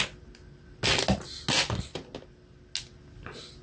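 Loose jewelry beads clicking against each other as they are turned over in a palm: a few scattered sharp clicks, the loudest a little under two seconds in.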